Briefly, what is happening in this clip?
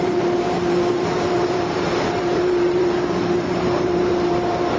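Train standing at a station platform: a steady hum on one unchanging pitch over a constant wash of noise.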